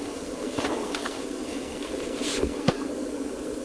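A faint steady low hum made of a few held tones, with a few light clicks and rustles.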